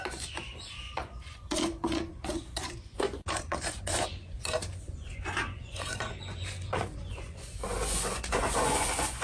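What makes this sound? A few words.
rooster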